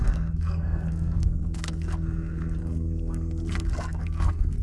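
Small outrigger boat's engine idling steadily at an even pitch, with a few light clicks and knocks over it.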